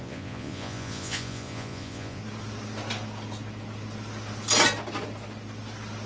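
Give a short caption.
Dishes and cutlery clinking and clattering in a kitchen sink during hand washing: a handful of sharp, irregular knocks, with a steady low hum underneath.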